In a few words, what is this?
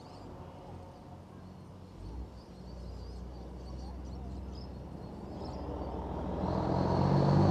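truck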